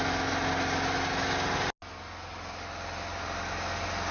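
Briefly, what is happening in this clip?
Portable petrol generator engine running steadily at a constant speed, with a steady hum.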